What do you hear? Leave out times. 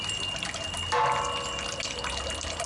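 A small stream trickling and dripping.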